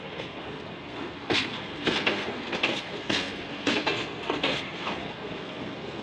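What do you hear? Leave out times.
Karakoram Express passenger coaches rolling past as the train pulls out, wheels clacking over the rail joints at irregular intervals over a steady running noise from the wheels and underframes.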